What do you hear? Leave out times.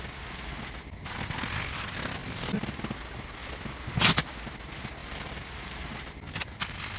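A nylon scrubbing pad worked back and forth over a vinyl snowmobile seat cover lathered in foaming degreaser, a steady wet scrubbing.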